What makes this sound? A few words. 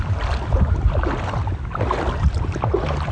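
water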